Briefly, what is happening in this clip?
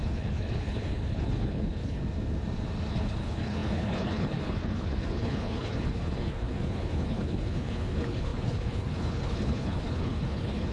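Motorcycle engine running at a steady cruising speed, its hum drifting slightly in pitch, under heavy wind rushing over the camera microphone.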